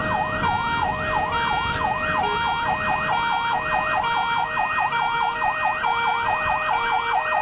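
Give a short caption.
Ambulance siren on an emergency run, heard from inside the cab.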